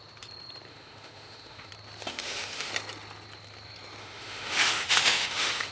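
Dry fallen leaves and brush crunching and rustling as someone moves through them, in two bouts, the louder one about five seconds in.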